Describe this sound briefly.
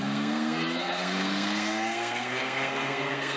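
Sports car engine at full throttle, accelerating hard away from a standstill, its pitch rising steadily as it pulls away.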